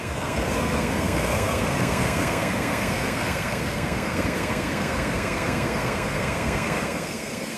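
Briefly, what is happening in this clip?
Ocean surf.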